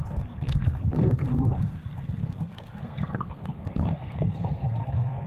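Water heard through a camera held underwater: a muffled, continuous low rumble and sloshing, with scattered small clicks and crackles.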